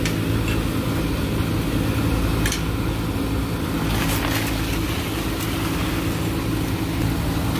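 Packaged air-conditioning units running: a steady low electrical hum with a couple of light metal clicks from the chain-link gate.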